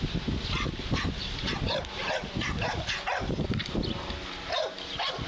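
Bulldog making a string of short, irregular vocal sounds, with wind rumbling on the microphone.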